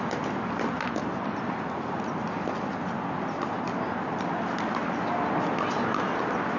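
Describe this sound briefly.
Pickleball paddles striking plastic pickleballs in rallies.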